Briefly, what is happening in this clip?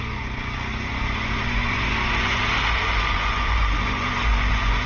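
BMW R1200GS boxer-twin engine pulling up through the gears, its pitch rising several times with drops between them. Wind rumble on the helmet-camera microphone grows steadily louder as the speed picks up.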